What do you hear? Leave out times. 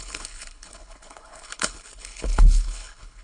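Trading card packs being torn open by hand, with wrappers tearing and crinkling amid scattered clicks and taps of handling.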